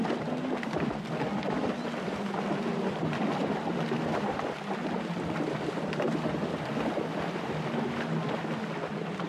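A herd of wildebeest splashing through a river, a dense rush of water with many sharp splashes. Short low calls from the animals come and go under it.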